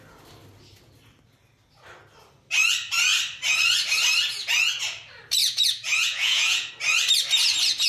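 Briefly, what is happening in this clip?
Lutino Indian ringneck parakeets calling: rapid runs of loud, high-pitched calls.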